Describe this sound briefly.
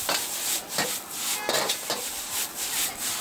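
Noodles sizzling in a wok over a gas burner while a metal ladle scrapes and clanks against the wok several times as they are tossed.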